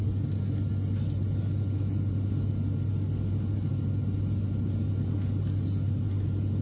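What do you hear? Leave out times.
ATR turboprop airliner's engines and propellers in flight, heard from inside the cabin as a steady low drone with a strong, even hum.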